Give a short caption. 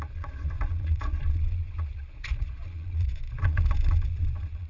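Smaragd keelboat sailing hard: a steady, restless low rumble of wind and water rushing along the hull. A few sharp clicks and knocks come as the crew works the sheets and fittings.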